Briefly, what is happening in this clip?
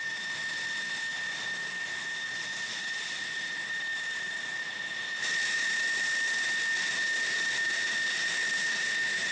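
F-16 Fighting Falcon's single turbofan engine at taxi power: a steady high-pitched whine over a rushing hiss.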